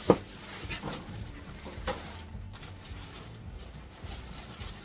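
Handling knocks from a stainless-steel electric flat top griddle being moved about on a kitchen counter: one sharp knock about a third of a second in, then a couple of softer knocks about a second and two seconds in.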